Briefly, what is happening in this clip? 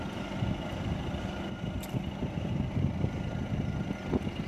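Alfa Romeo Giulia's 2.2 JTD four-cylinder turbodiesel idling steadily.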